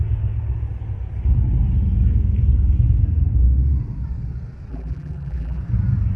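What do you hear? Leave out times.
City street ambience: a steady low rumble of road traffic with cars passing, and passers-by talking.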